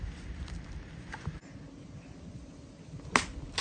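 A golf club striking a ball off the turf: one sharp crack a little over three seconds in, followed half a second later by a second, weaker click, over faint outdoor ambience.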